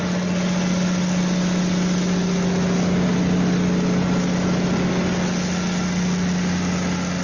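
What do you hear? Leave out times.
Cummins NT855-G6 six-cylinder diesel engine of a 275 kW generator set running steadily at constant governed speed, with no muffler on the exhaust.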